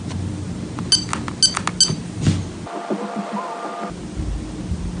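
Vivint wall thermostat beeping with each press of its up button, several short beeps in quick succession about a second in, as the heat setpoint is raised.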